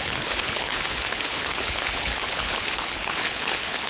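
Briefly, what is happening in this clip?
Light drizzle falling steadily, many small drops ticking on surfaces.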